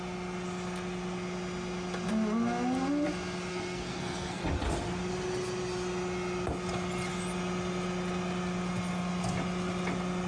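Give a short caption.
A Mack garbage truck runs its McNeilus rear loader's hydraulic packer with a steady hum.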